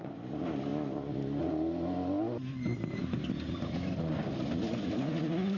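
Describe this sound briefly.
Citroën DS3 rally car driven flat out on a gravel stage: the engine revs climb and drop again and again as it shifts, brakes and accelerates through corners, with loose gravel hissing under the tyres.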